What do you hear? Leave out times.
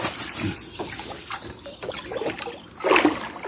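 Shallow river water sloshing, splashing and trickling in irregular bursts as an improvised sieve, a stove grate covered with mesh, is swept through the water at the grassy bank and lifted out to drain while sieving for shrimp.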